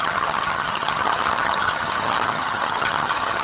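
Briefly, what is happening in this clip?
Shallow chalk stream flowing and rippling: a steady rush of water.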